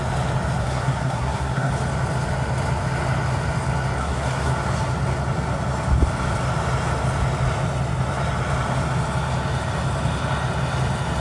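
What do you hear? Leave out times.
Water-well drilling rig running steadily: a low, even engine drone under a rushing noise.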